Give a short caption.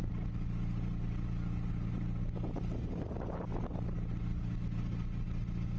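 Ferry's engine running with a steady low drone.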